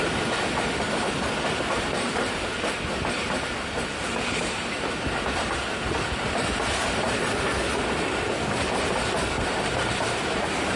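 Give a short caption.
A moving train heard from inside the carriage: a steady running rumble with frequent clicking of the wheels over the rails.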